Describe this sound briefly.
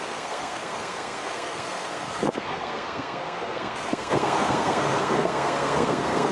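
Floodwater rushing through a swollen river in torrent, a steady roar of churning water with wind on the microphone.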